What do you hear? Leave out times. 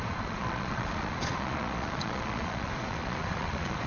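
Outdoor ambience of insects buzzing high-pitched and pulsing, over a low rumble of wind on the microphone.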